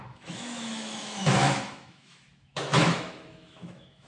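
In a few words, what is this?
screwdriver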